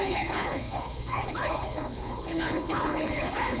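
Young children's voices chattering and calling out over one another while they play.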